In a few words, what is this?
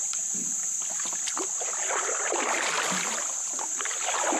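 canoe paddle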